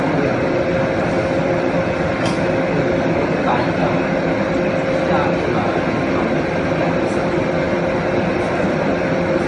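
Fiber laser marking machine running while it engraves a plastic ID card: a steady machine hum with a held mid-pitched tone and a few faint ticks.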